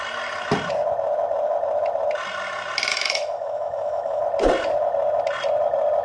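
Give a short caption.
Huina remote-control toy excavator whirring steadily as it works its boom and bucket, broken by a few short hissing stretches.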